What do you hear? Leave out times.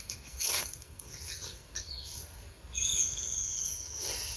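A knife blade scraping a dry stick.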